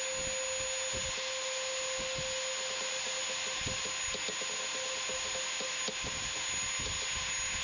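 Cordless drill running steadily at one constant whine, driving a lag screw through a steel carport base rail into a wooden board; these screws have been hard going without pre-drilling. Faint irregular low knocks sound under the whine.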